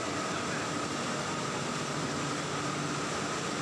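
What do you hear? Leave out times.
Banana washing line running: the steady mechanical noise of its conveyor belts and gear motors, with a faint steady whine held throughout.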